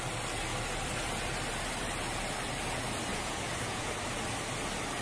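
Automatic car wash water jets spraying over a Jeep Wrangler's windshield and clear plastic roof panel, heard from inside the cabin as a steady rushing hiss. It eases slightly near the end.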